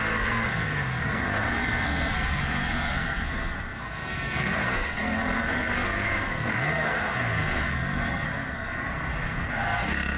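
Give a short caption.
Motocross bike engine under race throttle, its pitch rising and falling again and again as the rider accelerates and backs off.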